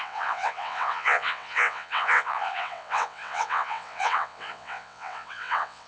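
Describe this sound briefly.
A pack of boar-hunting dogs barking and yelping rapidly and without let-up, many voices overlapping.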